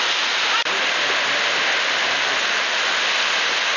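Small ocean waves breaking close by, the whitewater rushing and fizzing in the shallows as a steady, loud hiss of surf.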